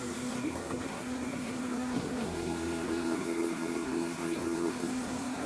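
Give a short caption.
Carpet-cleaning extraction machine running steadily, its vacuum and pump giving an unchanging hum with a broad hiss.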